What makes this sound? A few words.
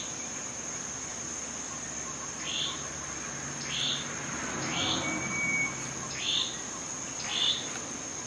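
bird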